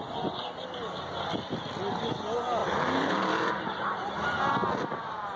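Earth Shaker monster truck's engine revving, loudest about two and a half seconds in as its pitch rises, over the hubbub of the stadium crowd and nearby voices.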